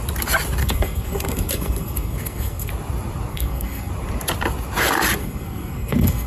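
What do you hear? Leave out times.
Scattered clicks, knocks and rustles of a 12-volt car battery and its cardboard box being handled.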